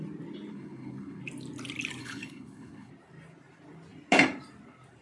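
Milk being poured into a stainless steel bowl: a steady pour for about three seconds, then a single sharp knock about four seconds in.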